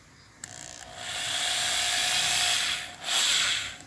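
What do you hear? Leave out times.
Power drill/driver running at low speed in short runs, winding resistance wire into a coil.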